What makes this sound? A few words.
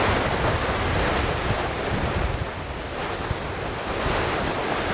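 waterfall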